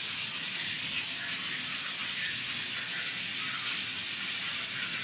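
Steady background hiss with no distinct events.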